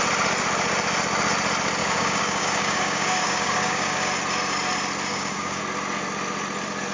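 Riding lawn tractor's engine running steadily as the tractor drives off, growing gradually quieter over the last few seconds.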